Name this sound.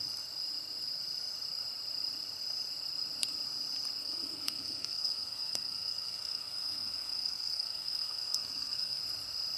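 cricket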